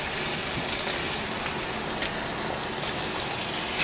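Diced bacon and onions frying in a cast-iron skillet, giving a steady, even sizzle.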